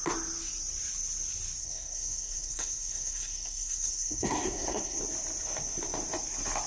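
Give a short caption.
Steady high-pitched chirring of insects in the background.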